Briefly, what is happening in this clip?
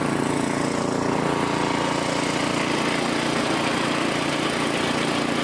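Motor-driven sugarcane juice crusher running steadily, its engine turning the rollers with a constant, unchanging note.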